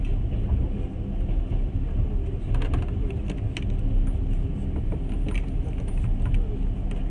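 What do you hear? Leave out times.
A passenger train running on rails, heard from inside the carriage.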